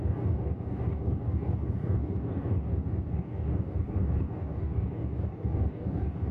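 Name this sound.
diesel locomotive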